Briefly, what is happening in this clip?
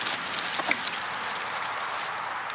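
Footsteps and hand movements in dry leaf litter and twigs.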